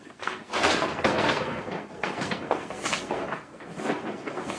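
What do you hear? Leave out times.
A large sign and its packaging being handled and pulled about, making irregular rustling and scraping with a few knocks.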